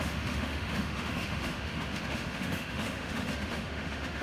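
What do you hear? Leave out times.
Pakistan Railways express passenger coaches passing close by at speed: a steady rush of wheels on the rails, with a continuous clickety-clack of the wheels over the rail joints.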